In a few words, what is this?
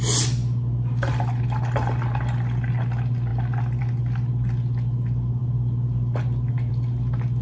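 pouring liquid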